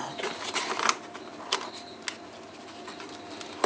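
A few scattered light clicks and taps from plastic heater-box parts being handled, over a faint steady hum.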